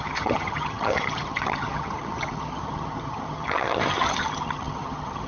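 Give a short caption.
A hooked fish splashing and thrashing at the water's surface as it is played on a light spinning rod, in short irregular splashes, about seven of them.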